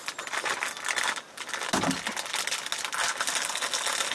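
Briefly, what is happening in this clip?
A knife chopping meat on a wooden chopping block.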